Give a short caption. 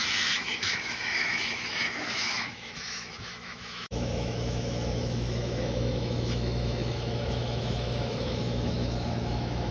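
Vacuum hose with a crevice nozzle sucking and rubbing across car floor carpet: irregular scraping, rushing bursts over a steady low motor hum.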